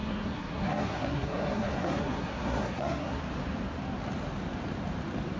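A trials motorcycle engine running and revving lightly, heard through the steady rumble and murmur of a large indoor arena.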